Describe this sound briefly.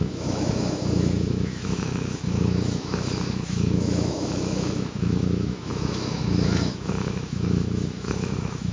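Black-and-white domestic cat purring close up while being stroked: a low, steady purr that swells and eases in slow waves with each breath.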